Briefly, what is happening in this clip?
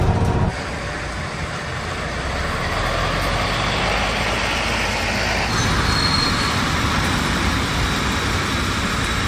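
A bus engine hums steadily while the bus drives, heard from inside the cabin near the front.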